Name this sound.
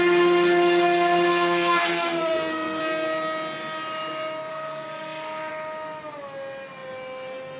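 model airplane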